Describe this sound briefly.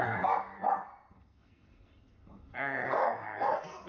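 Jack Russell terrier growling and barking in two short bouts, each a rough growl running into a couple of sharp barks.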